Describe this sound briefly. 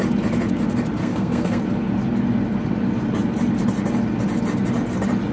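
A pen writing on a paper sticky note, stroke after stroke, over a steady low hum.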